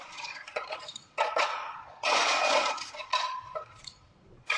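Ice cubes being scooped from a metal container and tipped into a glass, clattering and clinking in several bursts, the longest about halfway through and a sharp one near the end.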